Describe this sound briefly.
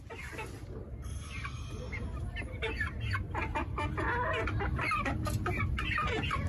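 Young Aseel chickens, about four months old, clucking with many short, overlapping calls over a low steady rumble.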